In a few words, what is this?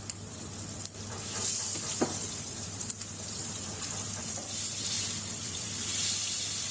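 frying chicken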